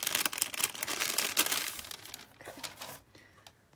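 Thin frosted plastic sleeve crinkling and rustling as a phone case is pulled out of it. The crackle is dense at first and dies away about three seconds in.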